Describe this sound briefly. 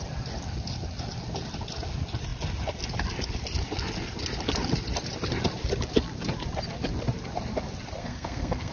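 Hooves of several horses clip-clopping irregularly on the soft dirt of a show arena as they move around it, over a steady low rumble.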